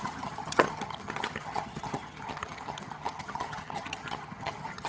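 Hoofbeats of horses galloping past on turf, a rapid, uneven run of thuds, with one loud knock a little under a second in.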